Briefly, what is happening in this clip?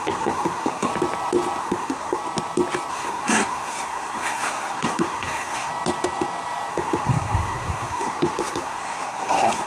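Hands kneading bread dough in a plastic bowl.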